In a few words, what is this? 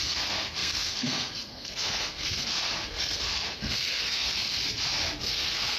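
rubbing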